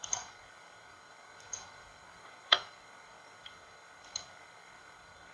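Computer mouse button clicks: about five short clicks roughly a second apart, some as quick press-and-release pairs, the sharpest about two and a half seconds in, over near-silent room tone.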